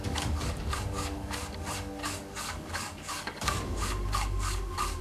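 Quick back-and-forth rubbing of a flat plastic plate rolling epoxy putty (green stuff) over a ridged plastic texture plate, about five scraping strokes a second.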